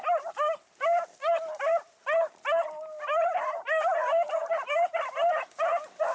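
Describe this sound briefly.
Several beagles baying in full cry on a rabbit's track.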